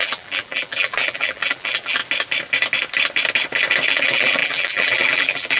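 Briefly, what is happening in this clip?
Three-jaw wheel puller pulling a ball bearing off an electric motor's shaft.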